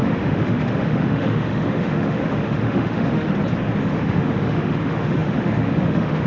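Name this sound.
background noise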